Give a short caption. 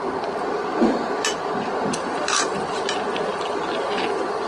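Steel spoon clinking and scraping against a non-stick frying pan while pizza sauce is spread over the base.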